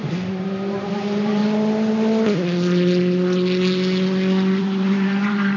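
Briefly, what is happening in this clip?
Rally car engines at high revs on a special stage, the pitch rising and falling over and over with gear changes, and the sound shifting abruptly a few times.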